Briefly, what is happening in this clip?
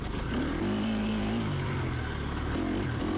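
Mountain bike ridden along a trail, heard from a camera on the bike or rider: a loud, steady rush of riding noise with rattles and scrapes, and a low hum that rises and falls.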